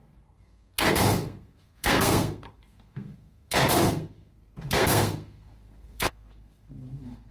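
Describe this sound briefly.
Bostitch pneumatic nailer firing into 3/4-inch MDF boards.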